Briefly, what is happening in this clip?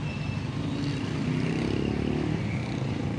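Street traffic: a steady low rumble of passing vehicles.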